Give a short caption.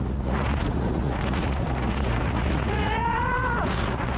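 Wind rushing over a helmet camera's microphone during a fast ski descent, a steady loud noise throughout, with a voice whooping several times.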